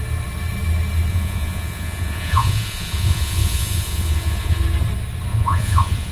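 CNC lathe running with a steady low hum from the spinning spindle and brass workpiece. About two and a half seconds in, a short whine rises and falls as the axis drives move the toolpost in. Near the end, two more short whines come as the internal threading tool is positioned in the brass tube's bore for a threading pass.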